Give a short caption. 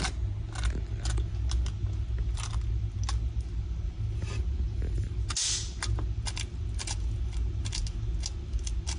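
Yellow-headed water monitor crunching quail eggs in its jaws.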